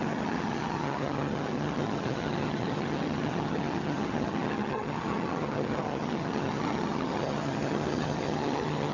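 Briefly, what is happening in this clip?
Steady city street traffic: taxis and cars passing close by on a busy avenue, a continuous hum of engines and tyres.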